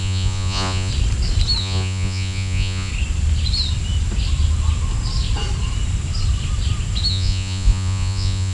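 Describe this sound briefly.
Small birds chirping in short, scattered calls over a steady low rumble, with a faint steady high-pitched tone running underneath.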